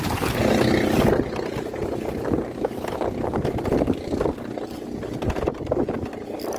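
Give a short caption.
A boat's engine running steadily.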